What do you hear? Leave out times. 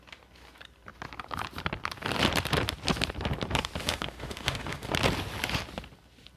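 Plastic packaging crinkling and rustling as it is handled, in two stretches of dense crackle, the first and longer one loudest.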